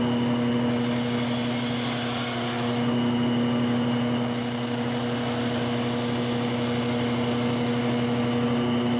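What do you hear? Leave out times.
Wood lathe running with a steady motor hum while a turning tool cuts the spinning hickory blank, the cutting hiss swelling and fading with each pass of the tool.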